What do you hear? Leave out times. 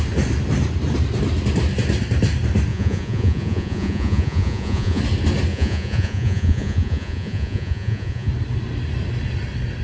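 Loaded coal hopper cars of a freight train rolling past at close range.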